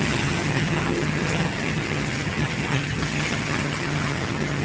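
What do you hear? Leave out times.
Sea waves washing against shoreline rocks, with wind buffeting the microphone: a loud continuous rush broken by irregular low rumbling gusts.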